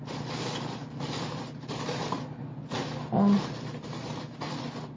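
Folded paper origami models rustling and crinkling in irregular bursts as they are handled and searched through, with a brief soft vocal murmur about three and a half seconds in.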